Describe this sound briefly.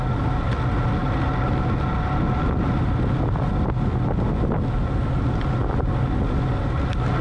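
Steady wind rush and road noise while riding at speed.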